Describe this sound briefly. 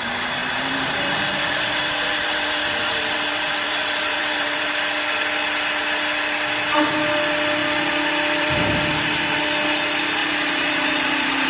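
Wisdom WS-L1516S two-spindle CNC wood lathe cutting two spinning wooden balusters at once.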